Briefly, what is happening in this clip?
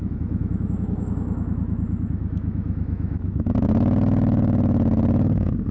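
Triumph Scrambler 1200 XC's 1200 cc parallel-twin engine and exhaust, heard from the rider's seat while riding in city traffic. Revs rise in several pulls through the gears and ease off between them.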